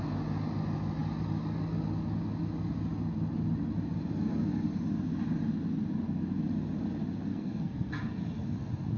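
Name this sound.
truck engine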